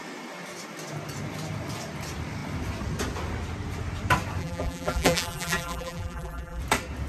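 A steady low rumble of background noise, with three or four sharp knocks or clatters in the second half, the first about four seconds in.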